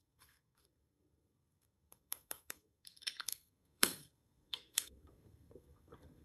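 Sharp clicks and taps from a small plastic pot of powder pigment being handled and tapped out. A handful of clicks come from about two to five seconds in, the loudest just after four seconds, with faint handling noise after.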